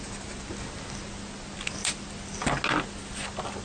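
A pen set down on the desk with a sharp click about halfway through, then a brief crisp rustle and scrape of a thick paper card being picked up and handled.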